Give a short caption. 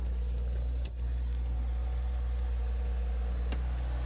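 BMW N52 straight-six engine idling smoothly at about 1000 rpm on a cold start, running well again on new steel VANOS bolts: back to normal purring.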